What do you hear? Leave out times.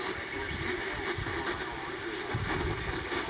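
An AM station's Emergency Alert System flash flood warning playing through a small portable radio's speaker, buried in heavy, steady static and hiss.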